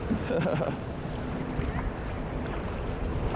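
Wind buffeting the microphone and sea water sloshing around a kayak, as a rough, uneven rush.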